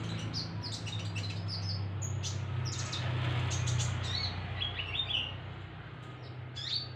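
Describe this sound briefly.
Caged olive-backed sunbird (konin) and lovebird calling against each other.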